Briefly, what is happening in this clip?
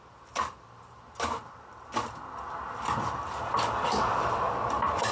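Fillet knife cutting a fillet off a calico bass on a wooden cutting board.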